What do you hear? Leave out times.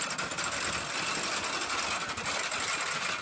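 Roller coaster train rolling along its track, a continuous rumble of wheels on rails mixed with rushing air.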